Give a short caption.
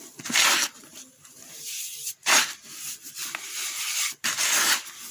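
Dry sand-and-cement mix crumbled and rubbed between the hands: gritty crunching and sifting in quick bursts.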